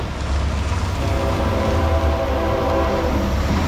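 Locomotive air horn sounding a steady held chord, starting about a second in, over a low engine rumble from a passing tanker truck.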